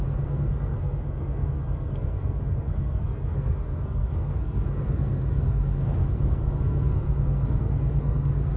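Steady low drone of engine and road noise inside the cab of a Kenworth T680 semi truck driving along.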